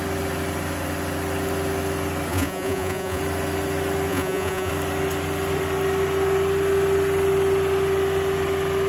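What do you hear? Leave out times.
House Tug tracked mobile-home mover's engine running steadily.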